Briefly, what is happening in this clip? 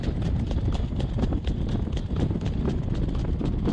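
Horse's hooves clip-clopping steadily on a gravel road as it pulls a training cart, over a steady low rumble.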